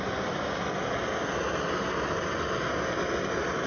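Handheld blowtorch burning steadily, its flame held against a magnesium oxide board face: an even, unbroken hiss.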